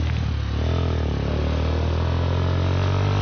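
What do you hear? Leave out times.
ATV (quad bike) engine running and revving up and down as it is ridden over river stones.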